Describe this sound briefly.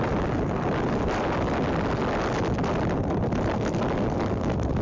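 Loud, steady wind buffeting on the microphone of a small fishing boat running at speed across the water.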